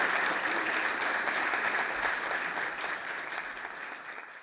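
Lecture-hall audience applauding, a dense steady clapping that fades out near the end.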